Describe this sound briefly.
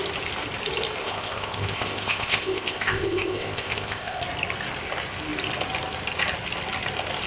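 Marinated chicken leg piece deep-frying in hot oil in a pan: a steady sizzle with frequent crackles and pops.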